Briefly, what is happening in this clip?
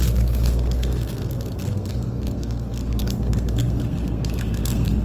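Close-miked chewing and biting of roti prata.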